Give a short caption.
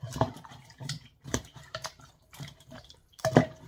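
A utensil stirring beef stew in a slow-cooker pot, clinking and knocking against the pot's sides with wet sloshing.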